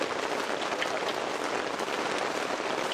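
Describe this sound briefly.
Rain falling: a steady, dense patter with scattered sharper drop ticks.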